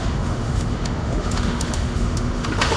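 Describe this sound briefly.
A fishing boat's engine runs steadily as a low rumble with a faint steady hum.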